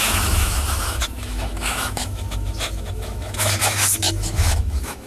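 Handling noise on a phone microphone: rubbing, a low rumble and several bumps while the phone is moved, loudest about three and a half seconds in, then settling down shortly before the end.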